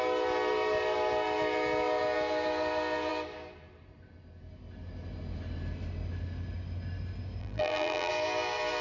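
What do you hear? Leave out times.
A CSX diesel locomotive's multi-note air horn blows the grade-crossing signal.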